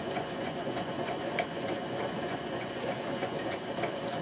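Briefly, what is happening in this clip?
Electric potter's wheel motor running steadily as a vase is thrown.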